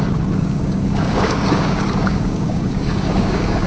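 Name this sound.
waves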